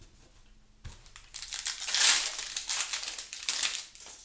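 Foil wrapper of a 2020 Chronicles football card pack crinkling and tearing as it is ripped open by hand. The crackly rustling starts about one and a half seconds in and is loudest around the middle.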